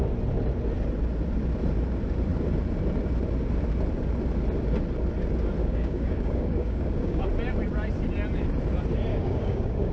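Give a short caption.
Light aircraft's engine and propeller heard from inside the cabin during the climb: a loud, steady low drone.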